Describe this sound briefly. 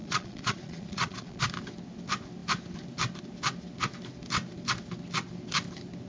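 Kitchen knife chopping fresh coriander on a plastic cutting board.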